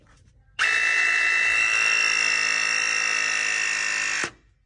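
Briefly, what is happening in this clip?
RIDGID battery-powered ProPress tool crimping copper press fittings at a ball valve, three presses in all.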